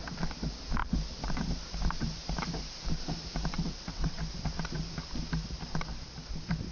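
Irregular knocks and clicks from a kayak and gear being carried on foot along a paved lane, several a second with the walking, over a steady low rumble of handling or wind on the microphone.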